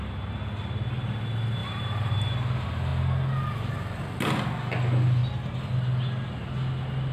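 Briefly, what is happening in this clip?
Domestic straight-stitch sewing machine running as it stitches a seam through layered blouse fabric, a steady low hum that swells and eases with the sewing speed.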